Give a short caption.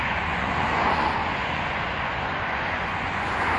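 Distant jet engine noise from an approaching Boeing 737-500 airliner: a steady rushing hiss that swells and eases slowly a few times.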